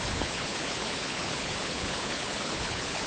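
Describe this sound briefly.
Outdoor wind noise.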